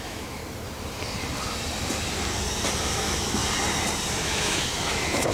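Low, steady background noise inside a parked car's cabin, with a short click about five seconds in.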